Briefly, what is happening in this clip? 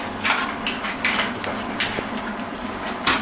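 Light clicks, taps and scrapes as a blade-tipped soldering iron and an LCD panel are worked and handled on a glass work plate.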